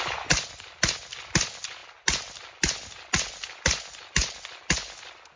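Sig SPEAR LT rifle firing through a Sig SLX 556 QD suppressor, with the rifle's gas setting on suppressed: about ten evenly paced shots, roughly two a second, each followed by a brief echo.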